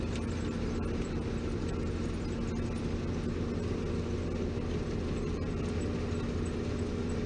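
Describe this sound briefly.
Grape harvester's engine and machinery running steadily at working speed, a loud, even hum with a constant low tone.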